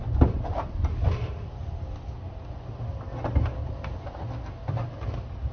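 A few faint knocks and rustles from a phone being handled, over a low steady rumble.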